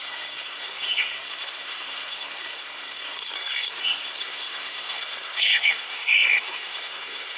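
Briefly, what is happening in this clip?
Wild birds singing and calling: scattered short chirps and whistled notes.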